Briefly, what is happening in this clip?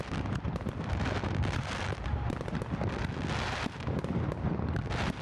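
Fireworks display.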